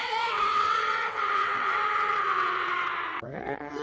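An adult man's mock child's cry: one long, loud wail that sinks slowly in pitch and breaks off abruptly about three and a half seconds in. It is staged crying, a grown man imitating a young child who wants his mother.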